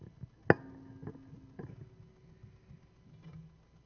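Metal communion trays clinking as they are lifted and set down: a sharp clink less than a second in that rings briefly, then a second, softer clink that rings on for over a second.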